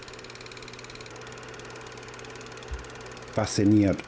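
Steady mechanical rattle of a running film projector, very fast even ticking, about two dozen a second, over a low hum.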